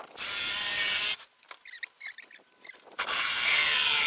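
Handheld power saw cutting through rigid foam insulation board, run in two bursts of about a second each that start and stop sharply, with small scrapes and ticks between them.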